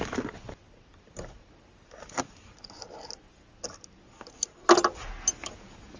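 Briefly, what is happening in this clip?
Metallic clicking and rattling from hand work on a Toyota RAV4's parking brake lever and cable, in three bursts.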